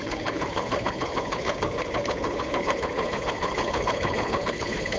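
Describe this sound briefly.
1/8-scale live steam locomotive, a Northern (4-8-4), working along the track with a rapid, even run of exhaust chuffs that goes on without a break.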